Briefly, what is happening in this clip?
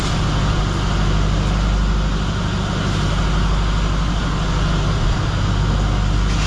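Steady low drone of a fishing boat's onboard motor running.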